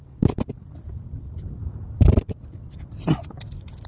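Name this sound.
knock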